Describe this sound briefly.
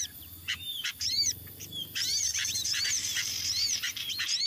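Bird-lure recording of a dense chorus of small songbirds chirping and twittering rapidly over one another, with a couple of lower whistled notes.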